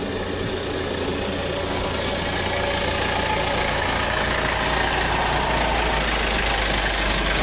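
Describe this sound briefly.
A vehicle engine idling steadily.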